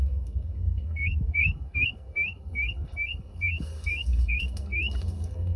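A bird calling: a series of about ten short, clear whistled notes, each sliding upward, at roughly two and a half notes a second, over a steady low rumble.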